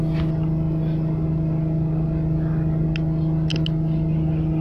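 Steady low electrical hum from a powered-on CRT television chassis on the bench, with a few faint light clicks: a couple just after the start and three about three seconds in.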